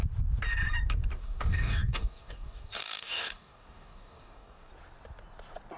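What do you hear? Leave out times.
Wind buffeting the microphone while a hydraulic floor jack is pumped by its long handle.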